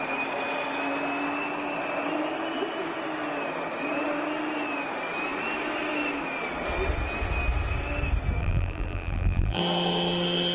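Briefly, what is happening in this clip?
Radio-controlled model Scania 8x4 tipper truck driving over sand.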